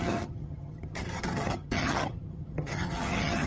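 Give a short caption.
Steel card scraper drawn in repeated strokes across a wooden fiddle plate, shaving off wood.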